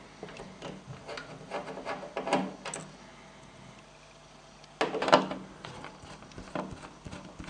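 Hand screwdriver turning out small Phillips screws from the connector circuit-board strip of a TV's LED backlight on its metal chassis: irregular clicks and scrapes in a few short bursts, the strongest near the start, about two seconds in and about five seconds in, with quieter gaps between.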